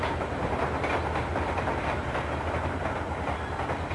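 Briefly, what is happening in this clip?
Freight cars rolling over a wooden trestle.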